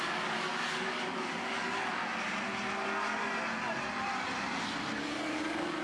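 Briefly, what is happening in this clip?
Late model stock car V8 engines racing on a short oval track.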